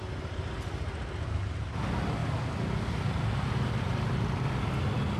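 Street traffic: motorbike and car engines running close by, as a steady hum that becomes louder and deeper about two seconds in.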